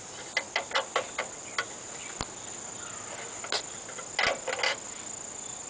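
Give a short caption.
Crickets chirping in a steady high-pitched trill.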